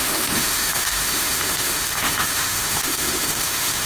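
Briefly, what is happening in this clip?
Onion-and-spice masala with green chillies and curry leaves sizzling in oil in a kadai.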